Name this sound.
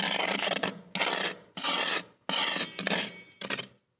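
frost scraping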